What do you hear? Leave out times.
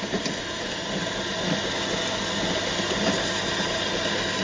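Electric drill running steadily, its bit boring holes through the base of a metal non-stick pan.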